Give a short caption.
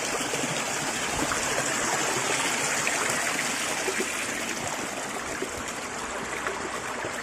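Shallow creek water running and trickling over rock slabs: a steady, even rush of flowing water.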